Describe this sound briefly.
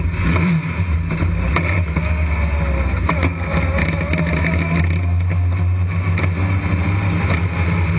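Race car engine heard from inside the car: idling steadily.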